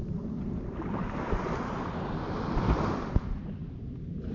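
Sea waves washing against the shore: one wave swells up about a second in and dies away after about three seconds, with wind rumbling on the microphone throughout.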